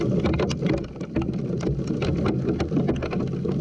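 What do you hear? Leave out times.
Hail and heavy rain pelting the camera and a wooden deck: a loud, dense drumming with many sharp ticks of hailstones striking.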